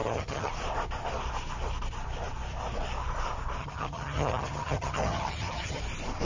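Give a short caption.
A drawing tool scratching and rubbing across paper in a continuous stream of small scratches and ticks over a low steady hum.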